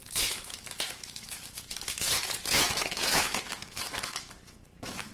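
Foil wrapper of an Upper Deck hockey card pack crinkling as it is torn open and the cards are pulled out. Loudest from about two to three and a half seconds in, then quieter toward the end.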